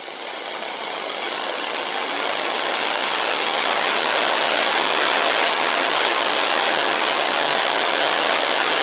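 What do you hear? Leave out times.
The Ogwen waterfall's white water pouring down its rock chutes.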